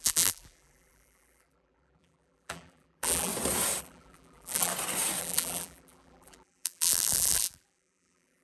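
MIG welder arc crackling in bursts while tack-welding angle-iron jaw plates onto a cast-iron vise: a few quick pops, then three welds of about a second each with short pauses between.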